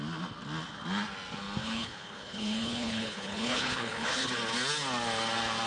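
Yamaha YZ125 single-cylinder two-stroke dirt bike engine revving up and down in quick rises and falls, then louder and held at steadier, higher revs from about two and a half seconds in as the bike comes closer.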